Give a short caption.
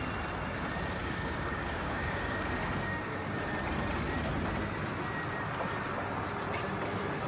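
Diesel switcher locomotive running as it approaches and passes close by, pulling freight cars.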